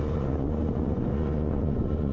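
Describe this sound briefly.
A boat engine running at low speed with a steady low hum.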